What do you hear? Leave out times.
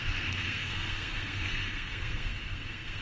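Wind rushing over a helmet-mounted camera and the tyres of a downhill mountain bike rolling fast over a dry dirt trail, with a few light clicks from the bike.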